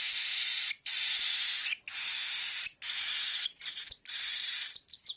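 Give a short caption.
Three-week-old cockatiel chick giving harsh, hissy food-begging calls while being hand-fed. The calls come in runs of rapid pulses with brief pauses.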